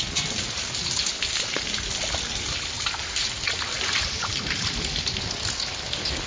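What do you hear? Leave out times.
Rough sea at high tide washing up the beach: a steady rush of water with small sharp splashes throughout.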